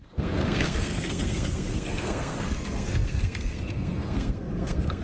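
Wind buffeting the microphone: a loud, steady rumble with no pitch that starts suddenly about half a second in.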